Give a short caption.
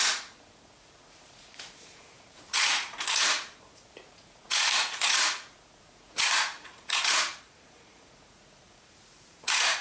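Gun actions being worked over and over: sharp metallic clacks, mostly in quick pairs of open and close, repeated with short gaps throughout. In the later part it is the lever of a brass-framed lever-action rifle being cycled.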